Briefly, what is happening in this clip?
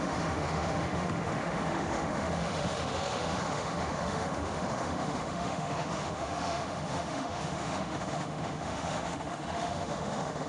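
Handheld gas torch running with a steady rushing hiss of flame, played onto small cups of motor oil to burn them off.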